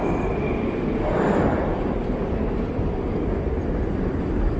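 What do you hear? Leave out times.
Metro station noise: a steady rumble of running rail and escalator machinery.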